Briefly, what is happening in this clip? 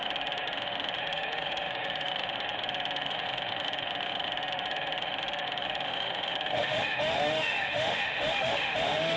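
Jonsered CS2145 two-stroke chainsaw running.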